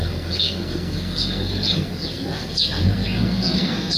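Small birds chirping in short, falling calls, repeating every half second or so, over a low steady rumble that swells slightly about three seconds in.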